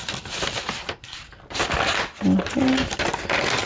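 Paper envelope and Canadian polymer banknotes rustling and crinkling in the hands as cash is slipped into the envelope, in a run of quick irregular crackles.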